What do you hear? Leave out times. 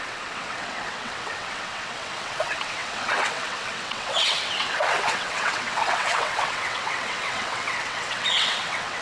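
Small birds chirping in short, scattered bursts over a steady outdoor background hiss.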